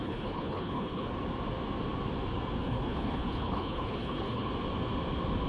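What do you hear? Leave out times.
San Francisco Muni Breda light-rail cars running on street rails.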